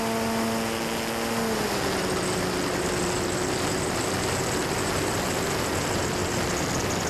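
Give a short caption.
Techone Air Titan RC plane's electric motor and propeller running in flight, heard from the plane's own camera.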